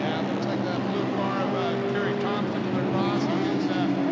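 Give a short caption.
Engines of several racing UTVs on a dirt track, revving up and down in pitch as they accelerate and back off.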